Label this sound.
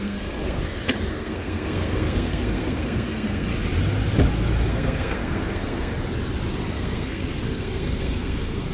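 car door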